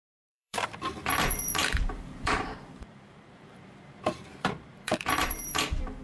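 Small metal objects clinking and rattling, sharp hits with a high metallic ring. They come in two bursts, the first about half a second in and the second near the end, with a couple of single clicks between.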